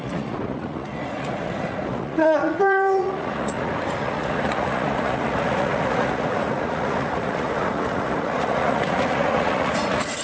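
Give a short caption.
Class 47 diesel locomotive 47401 passing, its Sulzer twelve-cylinder engine running with wheel and rail noise.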